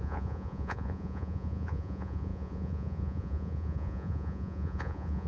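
Caterpillar mini excavator's diesel engine running steadily, heard from inside the cab as the dozer blade is worked over loose dirt. A few short sharp clicks or knocks stand out, once about half a second in and twice near the end.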